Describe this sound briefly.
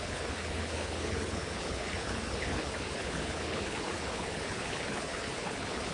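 Heavy rain pouring steadily onto leaves, paving and a wet tabletop, with runoff streaming off a roof edge.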